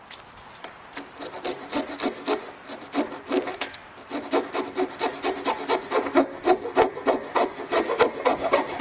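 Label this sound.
hacksaw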